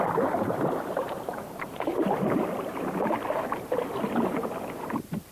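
Water sloshing and gurgling around a small boat as it is rowed.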